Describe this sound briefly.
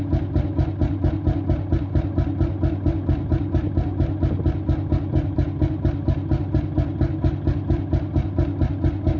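Krimo late-1930s single-cylinder 21.9-litre hot-bulb oil engine running steadily with an even, rapid exhaust beat.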